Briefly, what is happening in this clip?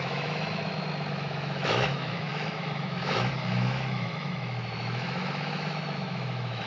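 2002 Dodge Ram 2500's Cummins turbo-diesel engine, exhausting through bed-mounted stacks, running as the pickup drives around slowly.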